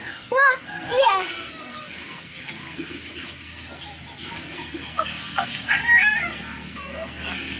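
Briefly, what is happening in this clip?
Small birds chirping steadily in the background.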